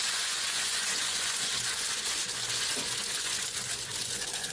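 Fermented rice appam batter sizzling and crackling in a hot, oiled appam pan (appachatti). The hiss is loudest at first and dies down gradually as the batter sets and bubbles.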